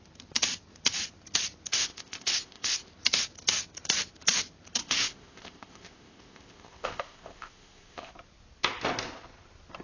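Cordless power driver running in many short bursts, spinning out the valve cover bolts one after another for about six seconds. Then a few knocks and a rub as the valve cover is worked loose and lifted off the cylinder head.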